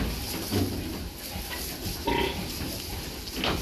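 Pig grunts: a few short calls, the loudest about two seconds in.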